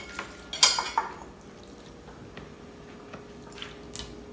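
Serving utensils clinking against a plate and plastic container as saucy shrimp is ladled out, a few sharp clinks at the start and about a second in, then a couple of faint taps near the end.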